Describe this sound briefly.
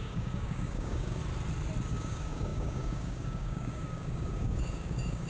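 Steady rumble of road traffic.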